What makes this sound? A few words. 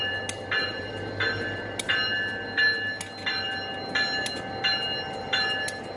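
locomotive bell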